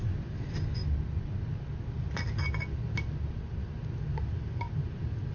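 Mostly near silence, with a few faint, light clicks of a dirt-bike throttle tube being fitted into its housing and turned by hand. The clicks come in a small cluster about two and a half to three seconds in.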